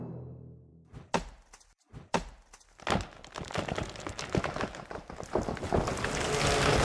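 Two sharp axe chops into wood about a second apart, then a long run of wood cracking and splintering that grows louder toward the end, as of a trunk giving way.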